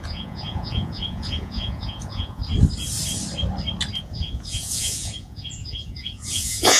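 A bird chirps steadily in short, evenly spaced notes, about four to five a second. Over it come a few soft hissy sucking sounds from a person eating snails, then a loud slurp near the end.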